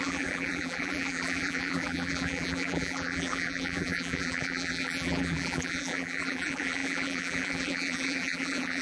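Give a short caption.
A large flock of domestic ducks quacking together: many overlapping calls merging into one continuous chorus.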